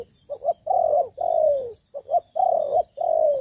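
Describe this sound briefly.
Spotted dove cooing over and over: short, falling coos in quick succession.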